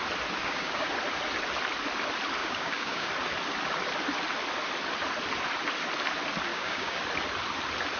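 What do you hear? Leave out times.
Shallow rocky creek babbling steadily over stones.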